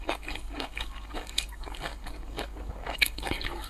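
A person chewing food close to the microphone: a quick, irregular run of wet clicks and soft crunches, with a sharper click about three seconds in.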